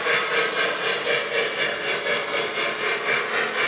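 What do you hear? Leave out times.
Model 2-8-2 steam locomotive's sound system chuffing in a steady, quick rhythm as the locomotive runs with its freight train.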